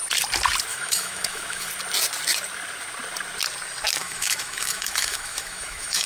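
A knife cutting into a fresh bamboo shoot and its tough husk being peeled away: scattered sharp knocks and crackles, the loudest about a second in. A steady high-pitched hiss runs underneath.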